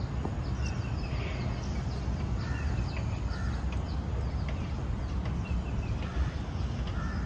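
Outdoor birds calling over and over, a short call about once a second, with scattered higher chirps, over a steady low rumble.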